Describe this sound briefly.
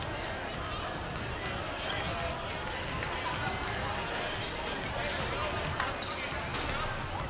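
Several basketballs being dribbled and bouncing on a hardwood gym floor, over a steady background of crowd chatter.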